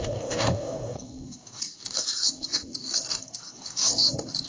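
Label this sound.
slime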